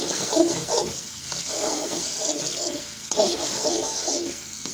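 Metal spatula stirring and scraping pumpkin halwa around a metal kadai, over a steady sizzle of the mixture cooking in ghee.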